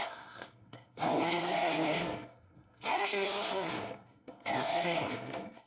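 Stick blender run in short pulses, four bursts of about a second each with brief pauses between, its motor whine settling after each start as the blade chops shallots, chillies, garlic and candlenuts into a spice paste.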